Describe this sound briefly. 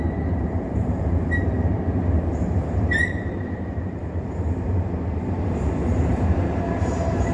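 Electric Cercanías commuter train pulling into an underground station.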